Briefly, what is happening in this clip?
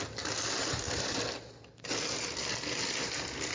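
Plastic mailer bag and clear plastic packaging crinkling and rustling as they are handled and opened.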